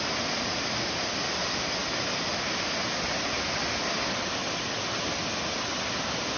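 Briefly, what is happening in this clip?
Waterfall pouring over a rock ledge into a pool: a steady rush of falling water.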